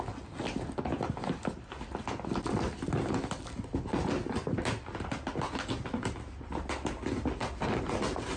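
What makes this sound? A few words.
gift bag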